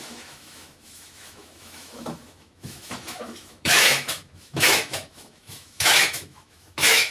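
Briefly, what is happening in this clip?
Black bubble wrap and a white plastic sheet crinkling and rustling as they are folded and laid over a boxed item, in about a dozen short bursts with quieter gaps between them.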